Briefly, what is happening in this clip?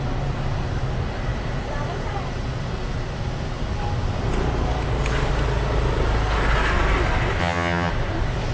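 Vehicle engine idling with a steady low hum amid traffic noise.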